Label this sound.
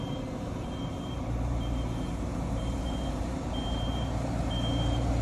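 road roller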